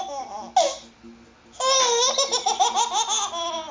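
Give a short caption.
Six-month-old baby laughing hard.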